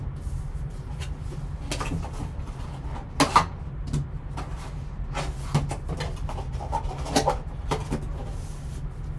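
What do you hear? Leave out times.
Cardboard trading-card box being handled and opened: scattered rustles, scrapes and light knocks of the box flaps and packaging.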